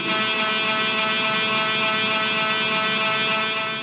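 Dremel Micro rotary tool's small high-speed motor running steadily, a constant whine with many overtones.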